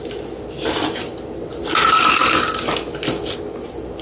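Double-sided tape and paper being handled: a soft rustle, then about two seconds in a brief scraping rustle as the tape's backing is worked off the paper sheet.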